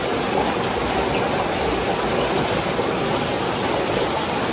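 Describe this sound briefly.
Steady, unbroken rush of river water flowing.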